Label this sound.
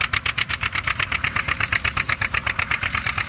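tractor engine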